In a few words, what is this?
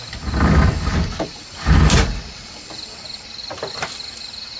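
tailgate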